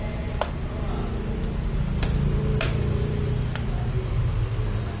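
Sharp plastic clicks of the switches and buttons on a handheld RC bait-boat transmitter being pressed, four in all over a few seconds, the third the loudest, over a low steady hum.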